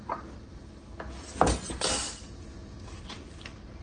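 Kitchen utensils clinking and knocking: a metal spoon and a small ceramic dish handled on a wooden cutting board. There are a few light clicks, two loud sharp clinks about two seconds in, then a couple of lighter clicks near the end.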